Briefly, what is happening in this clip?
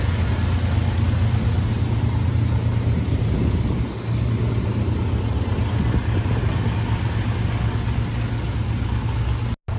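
Semi-truck diesel engine running steadily with a low hum. After a cut, rapid clicking and rattling as cargo straps are handled and wound over the engine sound.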